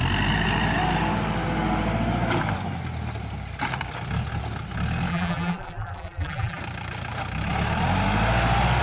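Kubota L4708 tractor's diesel engine running steadily under load while it pulls a disc harrow through the soil. The engine grows louder and fuller near the end.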